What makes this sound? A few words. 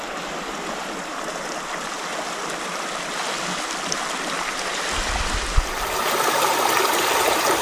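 stream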